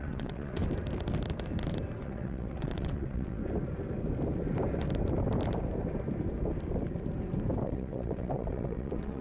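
Wind rumbling on the microphone of a camera carried on a moving bicycle, with scattered clicks and rattles. The noise swells to its loudest about five and a half seconds in.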